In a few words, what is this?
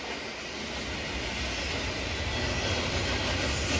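freight train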